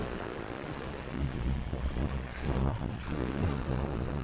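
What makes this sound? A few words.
ocean waves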